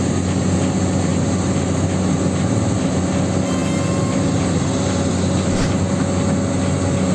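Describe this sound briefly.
Huina 1594 full-metal RC excavator driving on its metal tracks: a steady electric-motor whir with a mechanical rattle.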